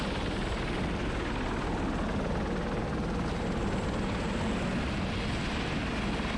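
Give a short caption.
Tour helicopters running on the helipads: a loud, steady turbine and rotor rumble.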